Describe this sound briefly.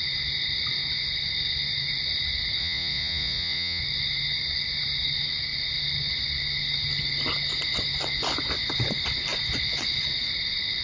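Crickets and other insects chirring steadily in several high pitches at once.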